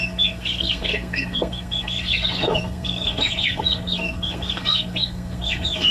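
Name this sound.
chicks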